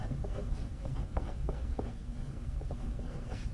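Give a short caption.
Graphite pencil scratching on drawing paper in many quick, short strokes.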